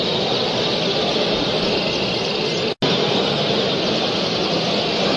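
Dense chorus of many caged canaries singing and chirping at once over a steady hall hubbub. The sound drops out for an instant about two and a half seconds in.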